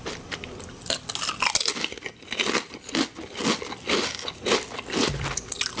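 Wavy-cut potato chip bitten and chewed close to the microphone: a quick run of sharp, crackly crunches.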